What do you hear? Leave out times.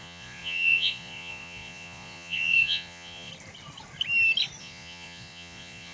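Tailorbird (sold as prenjak lumut) calling.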